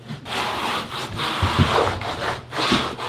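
A hand float rubbed back and forth over a studded plastic DITRA-HEAT membrane, pressing it down into thin-set: a run of scraping strokes starting about half a second in, with a few soft thuds among them.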